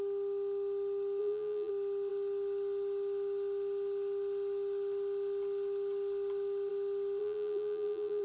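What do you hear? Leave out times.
Steady test tone from the signal generator's modulation, heard through the RCA 66X1 radio's speaker as the shortwave dial is tuned onto the 11.8 MHz signal. It is one unbroken mid-pitched tone with faint overtones, holding the same pitch and loudness throughout.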